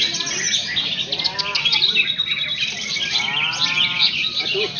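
Many caged green leafbirds (cucak ijo) singing at once: a dense, continuous chorus of high, quick whistles and chattering trills, with a lower, drawn-out call about three seconds in.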